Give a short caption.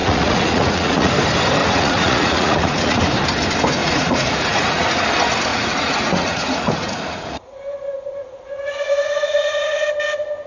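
Narrow-gauge steam train passing close by, its coaches' wheels clicking over the rail joints in a continuous clatter.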